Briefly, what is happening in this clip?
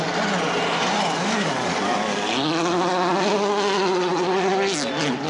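Volkswagen Polo R WRC rally car's turbocharged four-cylinder engine revving hard through the gears on gravel, the pitch dipping at each shift.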